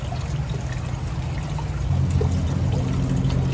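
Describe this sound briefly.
Steady rain falling on garden foliage, with single drops tapping close by now and then.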